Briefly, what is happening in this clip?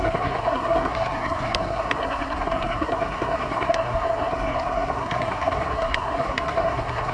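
A steady machine hum with a constant high whine, with light clicks scattered irregularly throughout.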